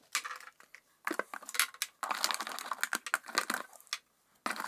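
Cosmetic products being taken out of a cardboard parcel box and set down, clinking and clattering against each other in several bursts with short pauses.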